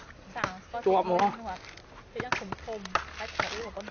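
Cleaver chopping into coconut husk: about five sharp, irregularly spaced strikes.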